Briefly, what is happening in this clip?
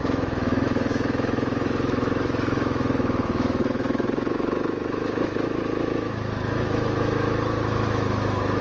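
Husqvarna 701 Enduro's single-cylinder four-stroke engine running under way on a gravel road, the engine note rising and falling with the throttle and dropping briefly a few times.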